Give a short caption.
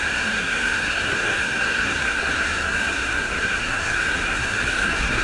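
Waterfall and fast stream water rushing over rocks around the waders.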